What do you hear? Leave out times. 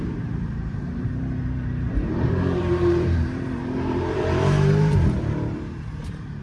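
Dodge Charger SRT 392's 6.4-litre HEMI V8 pulling hard under acceleration, heard from inside the cabin.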